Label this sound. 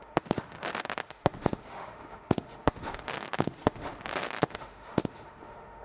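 fireworks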